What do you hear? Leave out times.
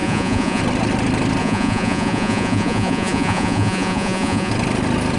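Small outboard motor running steadily at low trolling speed.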